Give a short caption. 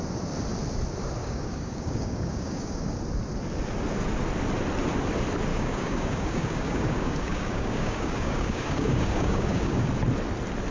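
Whitewater rapids rushing around an open canoe running through them, with wind buffeting the microphone.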